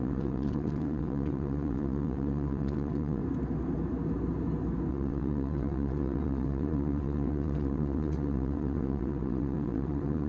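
Airbus A320 cabin noise at cruise, heard inside the cabin from a window seat: a steady, even low rumble of engines and airflow.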